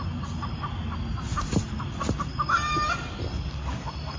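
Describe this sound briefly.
Chickens clucking.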